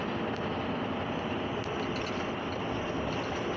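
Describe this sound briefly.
Scania timber truck's diesel engine running as its hydraulic log-loading crane works, with a few knocks. After two abrupt cuts, steady engine and road noise from inside the truck cab while driving.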